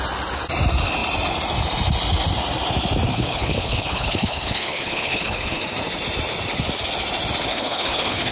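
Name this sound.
steam locomotive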